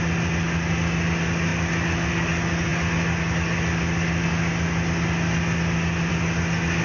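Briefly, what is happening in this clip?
Car ferry's engines running steadily under way, a constant low hum with an even rushing noise of wind and water over it.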